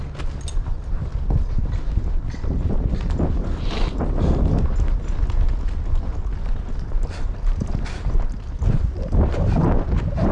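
Hoofbeats of horses moving in a soft-dirt arena, an irregular patter of muffled footfalls over a steady low rumble.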